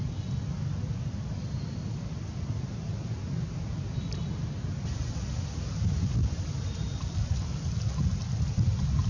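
Steady outdoor background noise: a low rumble with a hiss over it, growing a little louder about six seconds in.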